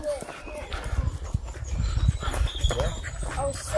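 A dog whining briefly a few times over a heavy low rumble of wind and handling on the microphone.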